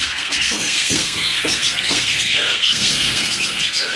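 Many caged canaries and parrots chirping and twittering together in a bird room, a continuous busy chatter of high calls.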